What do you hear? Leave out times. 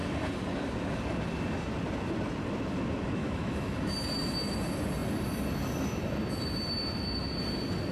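HO-scale model freight train rolling past on the layout track: a steady rumble and clatter of wheels on rail.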